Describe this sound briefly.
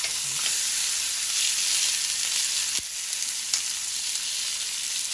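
Two bone-in ribeye steaks sizzling steadily in melted butter and olive oil in a ridged grill pan over medium heat, with occasional light clicks and scrapes of a metal spoon basting them.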